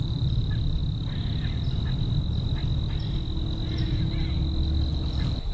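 Steady, high-pitched insect drone, like a cricket or katydid chorus, over a loud low rumble on the microphone; the rumble stops abruptly about five and a half seconds in.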